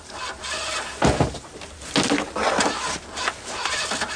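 A caravan door being handled: a sharp knock about a second in, a second knock a second later, and light rattling in between.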